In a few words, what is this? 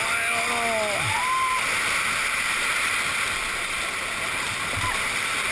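whitewater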